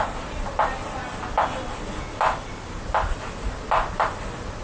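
Chalk striking and scratching on a blackboard while words are written: a series of short, sharp ticks, six or seven of them, each with a brief faint scrape.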